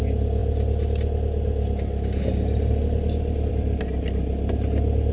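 Race car engine idling steadily, heard from inside the cabin, with a few faint clicks.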